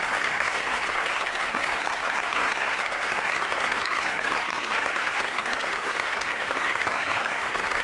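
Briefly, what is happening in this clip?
Applause: many hands clapping densely and steadily, merging into an even wash with no single claps standing out.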